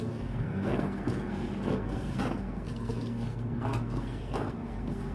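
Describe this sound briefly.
Scissors cutting through pattern-drafting paper: a long run of irregular snips and paper crackles, over a low steady hum.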